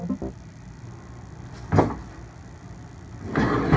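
Furniture being handled: a single knock about two seconds in, then a rising scraping rattle near the end as a plastic folding table is tipped up on its side.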